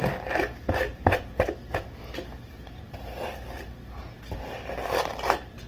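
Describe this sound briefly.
Hairbrush dragged through long hair, a string of short, faint brushing and rustling strokes.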